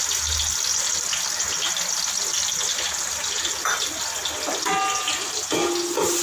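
Sliced onions and whole spices sizzling in hot oil and freshly poured ghee in an aluminium pot, a steady frying hiss. From about three and a half seconds in, a few sharp metal clinks with brief ringing as metal utensils knock against the pot.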